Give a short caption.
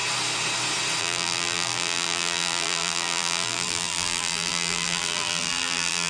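Power saw cutting a sheet of 3/4-inch marine plywood as the board is pushed through it, running continuously with a whine that wavers in pitch under the load.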